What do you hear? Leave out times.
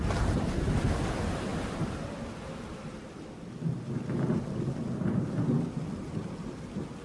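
Thunderstorm.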